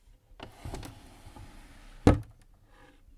Sound effects > Objects / House appliances
Wooden Drawer 03
open, drawer, wooden